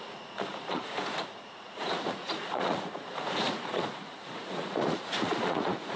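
Blanket and bedding rustling as people shift and tug the covers in bed, in irregular bursts of rustle and shuffle.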